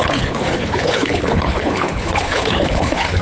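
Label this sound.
waves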